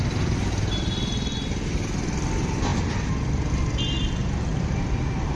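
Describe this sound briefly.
Loud, steady road traffic, with four short high-pitched vehicle horn toots spread through it.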